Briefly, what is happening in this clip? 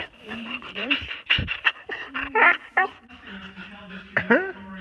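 Siberian husky "talking": a run of short whining, howl-like calls that rise and fall in pitch, four or five in all. The husky is asking to be let outside.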